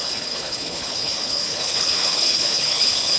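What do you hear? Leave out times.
Aircraft engines with a steady high whine.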